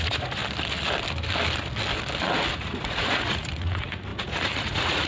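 Plastic mailer bag crinkling and rustling as it is cut with scissors and pulled open by hand, in irregular bursts, the loudest about two and a half seconds in.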